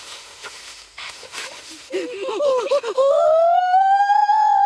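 A child's excited, wordless vocalising: quick squealing syllables, then about three seconds in a long, drawn-out high cry that rises and holds.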